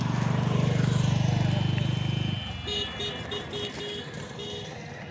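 A motor engine running with a low, steady pulsing rumble that swells and then cuts off abruptly about halfway through. A string of short, high-pitched chirps follows.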